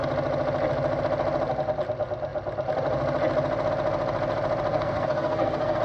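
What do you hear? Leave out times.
Brother Pacesetter 605 sewing machine's belt-driven electric motor running steadily at speed under the foot pedal, spinning the bobbin winder to wind thread onto the bobbin.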